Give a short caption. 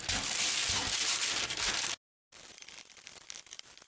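Wax paper crinkling and rustling as pie dough is rolled out between two sheets with a marble rolling pin.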